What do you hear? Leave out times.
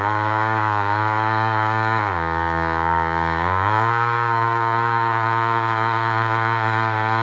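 Homelite Super XL Auto single-cylinder two-stroke chainsaw cutting through a log at high revs, the revs sagging and recovering several times as the chain bites.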